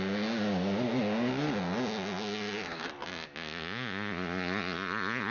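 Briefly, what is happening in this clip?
1971 Suzuki TM400 Cyclone's single-cylinder two-stroke engine revving up and down over and over as the bike is ridden hard around a motocross track.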